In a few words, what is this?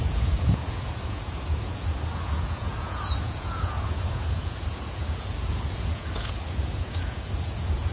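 cricket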